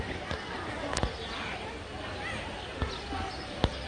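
Indistinct chatter of people's voices, with a few sharp knocks or taps scattered through it, the loudest about a second in and just before the end.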